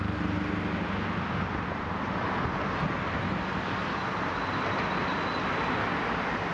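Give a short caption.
High-reach demolition excavator's diesel engine running steadily as its long arm tears at a brick building.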